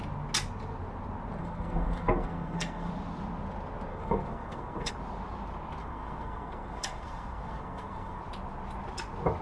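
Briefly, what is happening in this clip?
Hand caulking gun clicking as its trigger is squeezed and released to push blobs of adhesive out of the cartridge.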